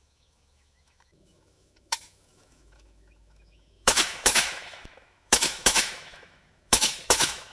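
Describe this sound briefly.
Suppressed AK-47 firing Brown Bear 196-grain 7.62x39 subsonic rounds.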